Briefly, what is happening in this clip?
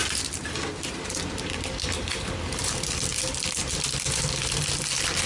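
Small clear plastic Ziploc bag crinkling and rustling in the fingers as loose diamond painting drills are put into it, with scattered small irregular crackles.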